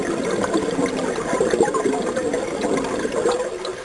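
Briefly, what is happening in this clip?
Scuba diver breathing through a regulator underwater.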